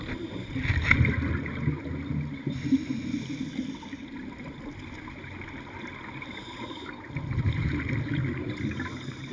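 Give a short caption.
Scuba divers breathing from open-circuit regulators, heard underwater.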